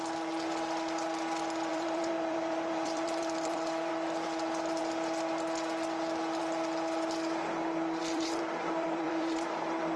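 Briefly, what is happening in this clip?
Electric immersion blender running steadily at a constant high whine, its blade churning thick hot-process soap batter in a plastic bowl.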